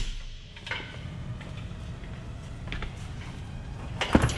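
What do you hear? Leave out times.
Metallic clinks and knocks from tools and hoist chain on an Audi R8 transmission as it is worked loose for removal.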